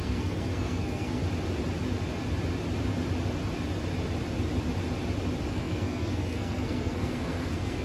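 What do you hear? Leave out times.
Steady low rumble and hum of an Alstom Movia R151 metro car's cabin noise, even and unbroken.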